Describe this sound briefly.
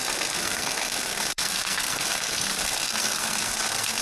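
Heavy rain falling steadily, a dense hiss of countless drop hits at an even level.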